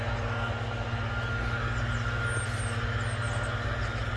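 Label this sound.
ambient rumble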